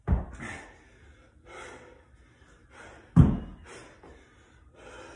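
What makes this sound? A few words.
dumbbell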